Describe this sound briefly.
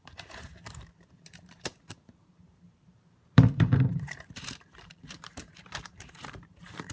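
Cut broccoli, bell pepper and onion pieces being dropped and pushed around by hand on a parchment-lined pan.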